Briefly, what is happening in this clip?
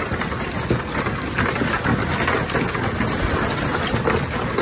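Live blue crabs being shaken out of a plastic crate onto a sorting table: a dense, steady clatter of shells and legs clicking and scrabbling against the table and crate, with sharper knocks now and then.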